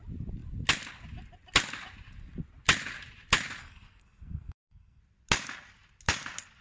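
Zoraki blank-firing pistols firing 9mm P.A.K. blank cartridges as contact shots pressed against a padded target: four sharp bangs about a second apart, then after a brief break a few more.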